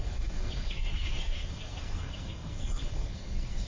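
Small birds chirping over quiet outdoor ambience: a quick run of short chirps in the first half, then a few thin, high falling calls near the end, over a faint low rumble.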